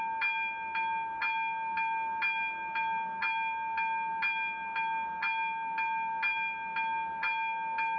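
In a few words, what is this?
crossing bell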